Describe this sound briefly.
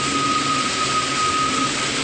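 Twin-shaft shredder running and shredding aluminium kitchen foil: a steady machine sound with a steady high tone over dense noise.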